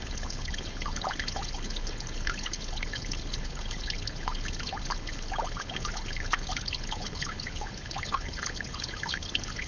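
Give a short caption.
Steady trickle of running water, with many small scattered ticks and drips.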